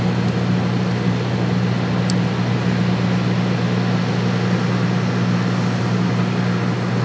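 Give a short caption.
Smoking underground electrical vault giving off a steady low electrical hum over a steady hiss.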